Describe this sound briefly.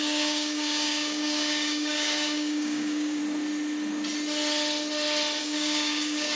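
ATC CNC router running.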